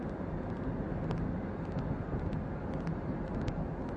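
Steady road and engine noise of a car driving, heard from inside the cabin as a low rumble, with faint scattered ticks.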